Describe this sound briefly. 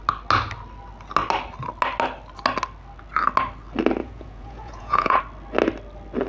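Close-miked crunching as a crisp snack is bitten and chewed.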